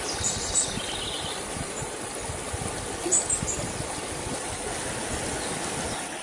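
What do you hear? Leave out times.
Shallow river running over rocks and small riffles, a steady rush of water, with birds calling at intervals.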